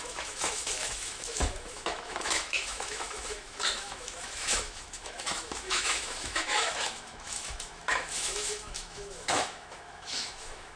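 Plastic-wrapped trading-card box and foil packs being handled and unwrapped: crinkling wrapper with scattered sharp clicks and taps, the loudest about seven and a half and nine seconds in.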